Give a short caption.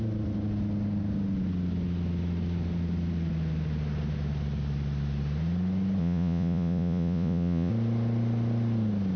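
Outboard jet motor on a jon boat running under way at cruising speed.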